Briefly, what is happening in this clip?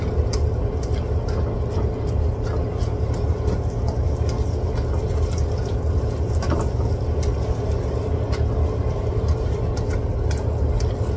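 Diced onion frying gently in butter and oil in a wok, a steady sizzle.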